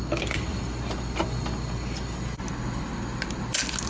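A few light clicks as the control knob of an electric stove is turned, then near the end one sharp crack as an egg is knocked against the rim of a frying pan.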